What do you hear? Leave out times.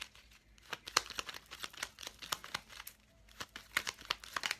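A stack of small paper cards being shuffled and flicked through by hand, with some cards dropped onto a table: irregular runs of crisp flicks and rustles.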